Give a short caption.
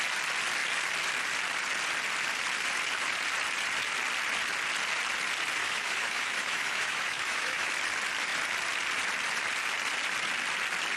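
A large audience applauding steadily without a break.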